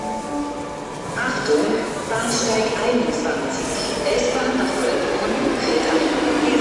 wien x. - wien süd s-bahn
wien süd s-bahn
30 November 2009